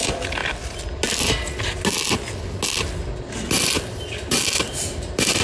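Stick-welding arc on galvanized steel tubing, crackling in about six short bursts less than a second apart as tack welds are struck at a frame joint.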